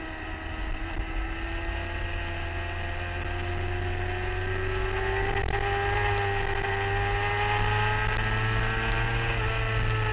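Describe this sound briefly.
Sport motorcycle engine heard from an onboard camera at speed on a race track.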